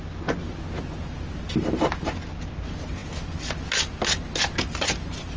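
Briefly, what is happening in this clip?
A deck of tarot cards being handled and shuffled by hand.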